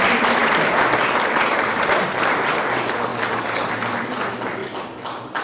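Audience applauding: a dense, even clapping that holds strong and then dies away near the end.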